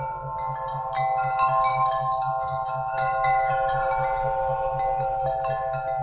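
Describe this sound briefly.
Wind chimes ringing.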